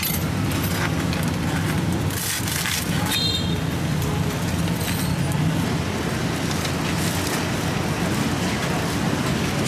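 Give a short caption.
Steady street traffic noise, engines running, with a low hum that holds throughout and a few short clicks and clatters scattered over it.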